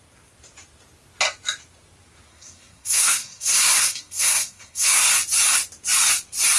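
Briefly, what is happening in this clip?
Restored pump oil can being worked by its thumb pump, the spout spitting short, noisy squirts. Two faint clicks come first.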